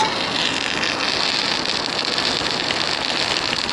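Sausages and batter sizzling in hot oil in a small aluminium camping pot on a canister gas stove: a steady hiss full of rapid little pops and crackles.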